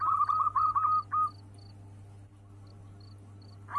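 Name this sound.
zebra dove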